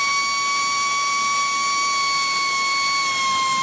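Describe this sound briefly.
Gison GPD-231 air drilling machine: a steady hiss of compressed air.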